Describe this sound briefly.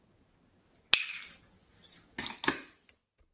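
A couple of short, sharp clatters.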